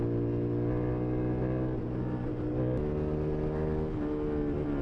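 Ducati Scrambler's L-twin engine running on the move, heard from the rider's seat with a rush of wind. Its note holds steady, changes about three seconds in, then dips and climbs again near the end.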